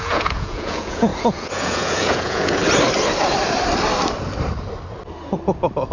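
Brushless electric motor of an Arrma Outcast 8S EXB RC truck whining in short rising and falling revs as it drives over dirt and rocks. A dense rushing noise runs through the middle, and there are several sharp knocks near the end.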